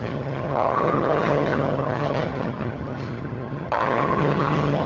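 Bowling alley clatter: a bowling ball hits the pins and they crash and scatter, starting suddenly about four seconds in, over the steady din of the alley.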